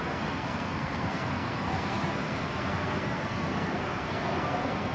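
Steady, unchanging rumble and hiss of engines running, with no distinct events.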